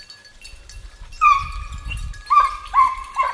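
Hunting hounds baying in long drawn-out howls: one about one and a half seconds in, then four shorter ones close together near the end.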